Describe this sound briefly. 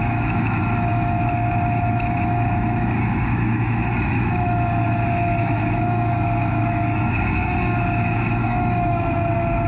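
Snapper Pro SS100 36-inch stand-on mower running steadily while mowing: a constant engine drone with a steady high whine over it.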